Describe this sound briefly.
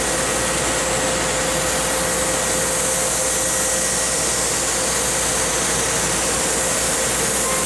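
Tanaka 6 kW laser cutting machine running with a steady hum and a whine.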